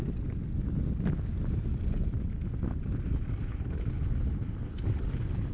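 Wind buffeting the mountain biker's action-camera microphone at speed, a loud rumble mixed with the tyres running over the dirt and gravel trail. Several sharp clicks from stones or the bike rattling stand out along the way.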